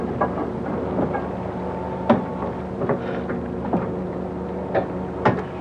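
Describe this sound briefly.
A fishing boat's engine running steadily with a hum of several steady tones.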